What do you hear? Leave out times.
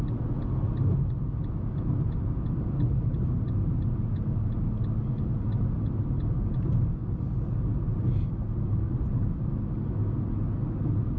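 Fiat Strada's 1.4 four-cylinder engine and tyre noise heard from inside the cabin while cruising on the highway: a steady low drone.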